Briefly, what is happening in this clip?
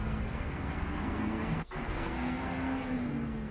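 Street traffic.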